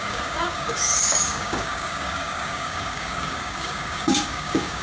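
Electric jet water pump running with a steady whine, feeding a hose in use. There is a short hiss about half a second in and two sharp knocks near the end.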